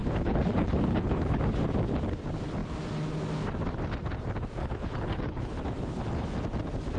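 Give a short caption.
Wind on the microphone and water rushing past the hull of a fast-running sportfishing charter boat.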